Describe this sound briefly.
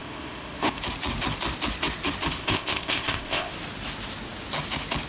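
Felting needle stabbing repeatedly through carded wool into a foam pad.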